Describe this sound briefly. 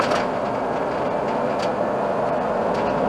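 Iveco Urbanway city bus running and gathering speed, a steady engine and road noise with a low hum and a few light clicks and rattles.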